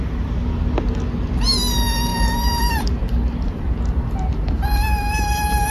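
A young stray kitten meows twice, two long, high cries each held at a steady pitch for over a second, about three seconds apart: a hungry kitten begging for food.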